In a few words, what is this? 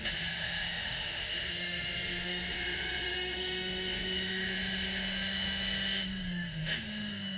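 race car engine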